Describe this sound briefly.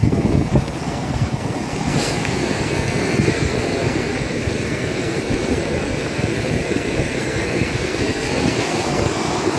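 Steady rush of a river in flood after heavy rain, with wind buffeting the microphone.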